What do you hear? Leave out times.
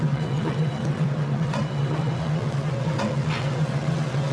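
Steady low hum of commercial kitchen equipment, with a few light clicks and taps from plating.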